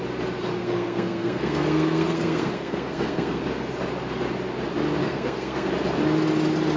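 Dennis Dart single-deck bus heard from inside the saloon while driving: the drivetrain gives a pitched hum that dips and rises at about one and a half seconds, fades for a few seconds, then returns steady about six seconds in, over road rumble and interior rattles.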